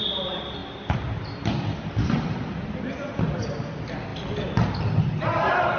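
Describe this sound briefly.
Indoor volleyball play in a reverberant sports hall: a series of sharp smacks of the ball being hit and landing on the wooden court, with players talking and calling out.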